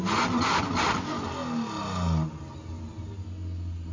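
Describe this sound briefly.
Mitsubishi Pajero's 3.8-litre 6G75 V6 heard at the tailpipe.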